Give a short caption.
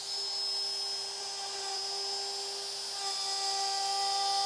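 Plunge router with a cove bit starting up with a quick rising whine.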